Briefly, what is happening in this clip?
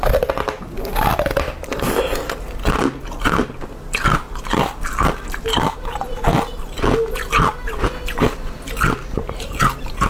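Close-miked biting and chewing on hard, frosty pieces of coloured ice: a steady run of sharp crunches and cracks.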